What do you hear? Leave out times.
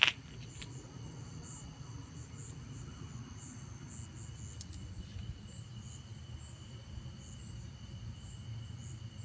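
Crickets and other night insects chirping steadily, a regular high chirp repeating over a constant insect drone, with a low rumble underneath.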